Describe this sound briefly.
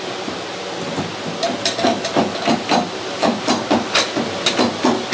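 Aluminium washing-machine motor housings clinking and ringing as they are handled.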